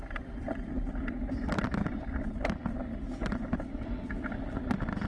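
Mountain bike descending a bumpy dirt trail: steady rumble of knobby tyres on dirt and wind buffeting the microphone, with frequent rattles and knocks from the bike and camera mount over the bumps.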